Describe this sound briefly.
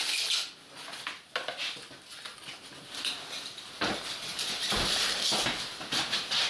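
Rustling, scraping and light knocks of paper sheets and Styrofoam offcuts being rummaged through and handled on a wooden workbench.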